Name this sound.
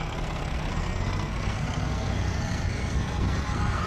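tractor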